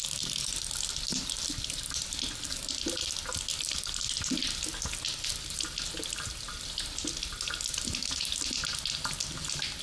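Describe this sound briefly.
Kitchen tap water running and splashing over a vacuum cleaner brush bar as it is rinsed and rubbed by hand.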